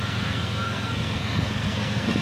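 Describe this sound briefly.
Union Pacific diesel locomotive leading a freight train, its engine a steady low drone that grows louder as it approaches.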